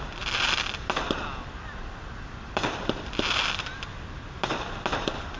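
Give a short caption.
A "Dirty Deed" 200-gram consumer firework cake firing.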